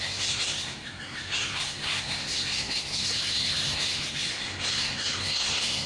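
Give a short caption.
A flock of small parakeets chattering in the trees: a continuous run of shrill squawks and chirps, with a few brief lulls.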